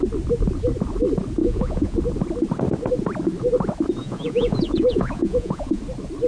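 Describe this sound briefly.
Greater sage-grouse lek: displaying males make a continuous chorus of low, hollow pops from their inflated air sacs, mixed with clicks.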